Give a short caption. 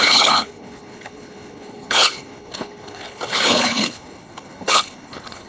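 A steel bricklaying trowel scraping wet mortar off perforated red facing bricks, with sharp knocks of trowel on brick as each brick is tapped down to the line. About a dozen separate scrapes and knocks, with short pauses between them.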